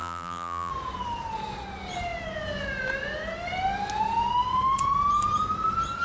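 Emergency-vehicle siren wailing in one slow sweep: the pitch falls for about three seconds, rises again for about three more, and starts to fall again near the end. A single sharp click about five seconds in.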